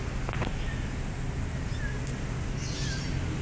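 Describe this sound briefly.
Outdoor background with a steady low rumble.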